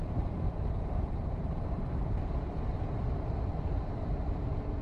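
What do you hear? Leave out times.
Straight-piped 2008 Acura TL Type S's 3.5-litre V6, heard from inside the cabin while driving.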